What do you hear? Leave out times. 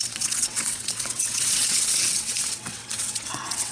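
Crinkling rustle of a bag as a hand rummages through loose costume jewelry, with a few sharp clicks of pieces knocking together.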